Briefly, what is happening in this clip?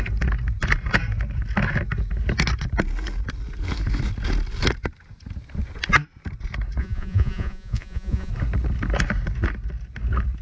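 Heavy rumbling buffeting and handling noise on a moving camera's microphone.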